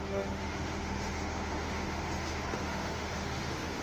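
Large intercity bus's diesel engine idling, a steady low hum.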